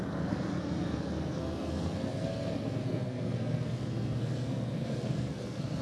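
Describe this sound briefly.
Powerboat engines running at speed in a steady drone whose pitch wavers slightly, over the rush of wind and water.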